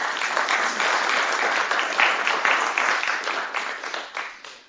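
Audience applauding; the clapping holds steady, then thins out and dies away near the end.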